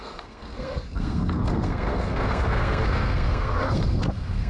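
Mountain bike rolling fast down a jump line, with wind rushing over the action camera's microphone. The rumble builds about a second in, and a brief knock sounds about four seconds in.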